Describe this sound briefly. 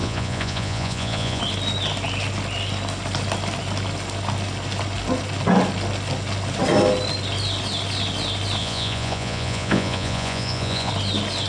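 Thick cheese sauce with macaroni sizzling and bubbling in a nonstick pan as a wooden spatula stirs it. A few sharp knocks of the spatula against the pan come through.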